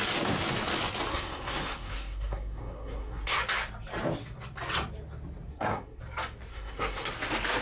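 Household clatter: a rustling scrape at the start, then a string of short knocks and clinks as objects are handled, the sharpest about five and a half seconds in and a quick cluster near the end.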